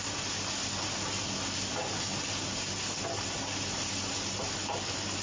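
Ground meat sizzling faintly in a frying pan as a wooden spatula stirs it, with a few light scrapes and taps of the spatula against the pan.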